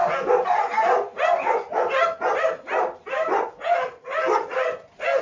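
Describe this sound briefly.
Several kennelled dogs barking nonstop, their barks fast and overlapping.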